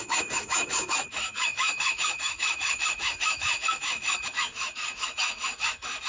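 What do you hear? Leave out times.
Hacksaw cutting through a galvanized steel fence top rail pipe.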